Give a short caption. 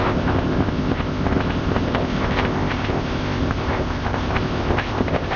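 Wind rushing over the microphone of a moving motorcycle, over the steady hum of the Bajaj Pulsar 150's single-cylinder engine held at cruising speed.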